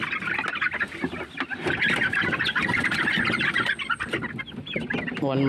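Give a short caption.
A flock of free-range chickens clucking and calling.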